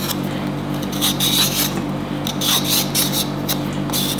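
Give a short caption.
Green papaya being peeled: a run of short, irregular rasping scrapes as the blade strips the firm skin, over a steady low hum.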